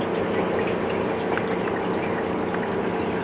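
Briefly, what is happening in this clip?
Aquarium water trickling and bubbling steadily, with a few faint light ticks here and there.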